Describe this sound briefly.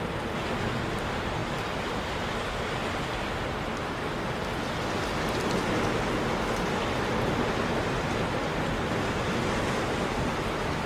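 Sea waves washing against a rocky shore: a steady rushing surf that swells slightly a few times.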